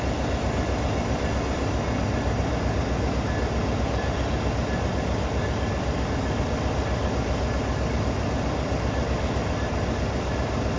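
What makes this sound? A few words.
locomotive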